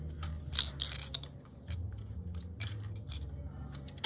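Plastic LEGO pieces clicking and rattling as a loose wheel is pressed back onto a LEGO truck: a string of small irregular clicks, with one sharper click near the end.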